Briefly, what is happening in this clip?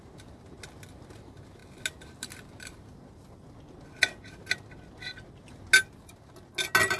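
Steel kitchen knife clinking and scraping on a ceramic plate while a slice of pizza is cut, a few scattered sharp clinks.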